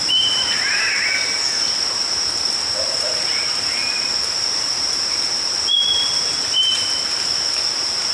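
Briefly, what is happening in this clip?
Forest ambience.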